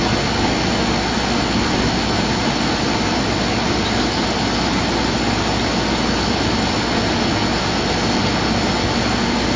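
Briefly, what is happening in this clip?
Steady mechanical drone with a constant high whine, unchanging throughout.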